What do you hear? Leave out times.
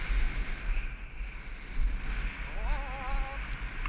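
Downhill mountain bike ridden fast down a dry dirt trail, heard through a helmet-mounted camera: steady wind buffeting on the microphone over tyre and frame rattle.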